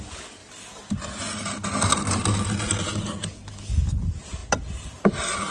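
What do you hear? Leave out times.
Metal hive tool scraping and rubbing along the damp plywood inner wall of a horizontal beehive, clearing away moisture.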